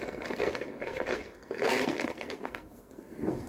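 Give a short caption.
Hand rummaging in a plastic Temptations cat-treat container.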